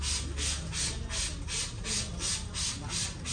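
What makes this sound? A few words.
head massage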